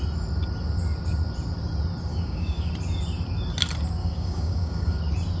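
Crickets chirring steadily over a low outdoor rumble. A single short clink about three and a half seconds in comes as an insulated bottle holding ice is tipped up to drink.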